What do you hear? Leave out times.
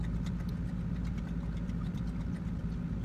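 Air conditioner running with a loud, steady low hum throughout. Over it come a few sharp clicks and taps from an egg being cracked and a carton of egg whites being handled and poured into a glass bowl.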